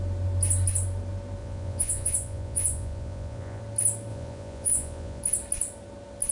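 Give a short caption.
Handmade wooden mouth-blown fox call giving short, very high-pitched squeaks, mostly in quick pairs, about a dozen in all: the mouse squeak a hunter's lure uses to draw in foxes.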